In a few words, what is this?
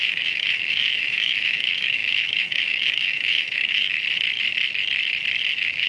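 frog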